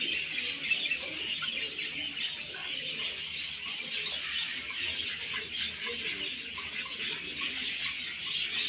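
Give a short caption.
Many caged small birds chirping and twittering at once: a dense, unbroken chorus of short high chirps at a steady level.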